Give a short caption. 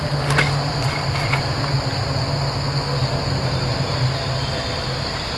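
Steady chorus of insects, a continuous high-pitched drone, over a low steady hum.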